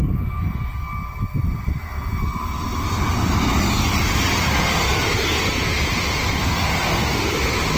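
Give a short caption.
Renfe high-speed train approaching and passing at speed.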